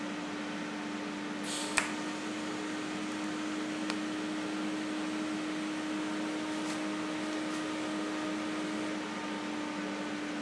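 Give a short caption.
Steady hum and fan noise from a TIG welding set, with a held pitched tone, during tack welding of stainless steel sheet.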